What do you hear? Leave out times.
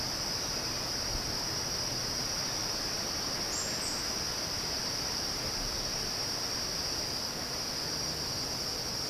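Steady, high-pitched insect drone, typical of tropical forest insects, over a constant hiss.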